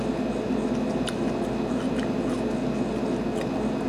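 Steady background hum made of several constant tones, with a few faint clicks as a metal fork picks salad out of a plastic container.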